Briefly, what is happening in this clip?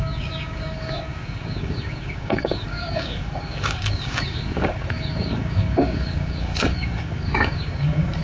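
Baby corn being husked by hand, with a few sharp snaps and rustles of the leaves.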